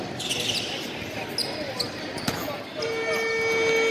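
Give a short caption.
Basketball game in an echoing gym: a ball bouncing on the hardwood, sharp knocks, and players' and spectators' voices.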